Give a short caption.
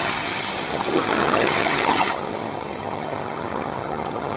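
Small waves breaking and washing up a sandy beach.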